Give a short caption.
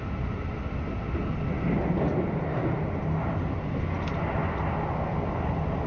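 Keisei Skyliner express train running, heard from inside the passenger cabin: a steady rumble and hum with a faint whine and a few light clicks.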